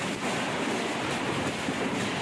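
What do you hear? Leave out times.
Windy rainstorm.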